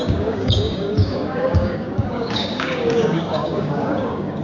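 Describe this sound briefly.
Basketball game in an echoing sports hall: a ball bouncing on the court, sneakers squeaking and indistinct shouts from players and spectators.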